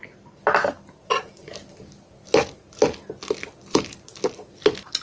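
Metal spoon stirring a thick mix of crème fraîche and crumbled blue cheese in a ceramic bowl: irregular short clicks and scrapes of the spoon against the bowl, about one or two a second.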